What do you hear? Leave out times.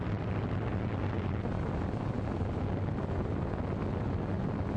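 DJI Phantom quadcopter's four motors and propellers running steadily, heard from the GoPro Hero 3 mounted on it, with a low hum under wind rush on the microphone.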